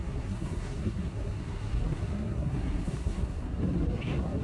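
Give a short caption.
Steady wind noise buffeting the microphone, strongest low down and unbroken throughout.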